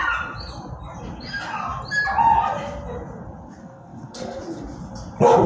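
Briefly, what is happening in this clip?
A dog calling in two drawn-out, high whining yips.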